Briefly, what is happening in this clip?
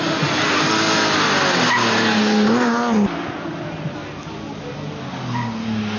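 Rally car engine revving hard, its pitch climbing and dropping again and again as it works through the gears.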